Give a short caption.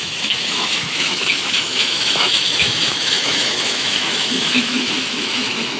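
Miniature horse trotting while pulling a two-wheeled training cart over gravel: a steady crunching hiss from wheels and hooves on the stones, with many small crackles and clicks.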